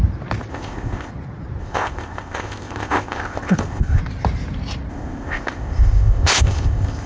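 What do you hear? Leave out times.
Irregular crunching footsteps on wood-chip mulch and dry leaves.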